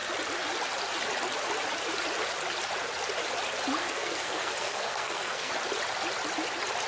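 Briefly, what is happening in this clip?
A stream of water flowing steadily, an even noise with no change in level.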